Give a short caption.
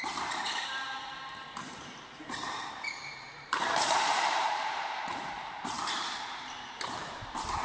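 Frontenis rally.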